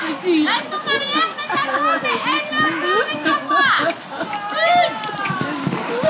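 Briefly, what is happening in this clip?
Young voices chattering and calling out throughout, high-pitched.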